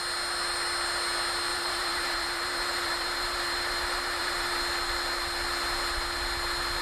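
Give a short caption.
Electric hand drill boring a number three bit into the grinder's metal frame, making pilot holes for a 1/4-28 tap.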